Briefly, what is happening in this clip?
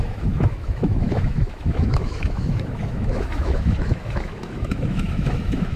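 Wind buffeting the microphone over waves washing up on a sandy shore, with scattered small knocks.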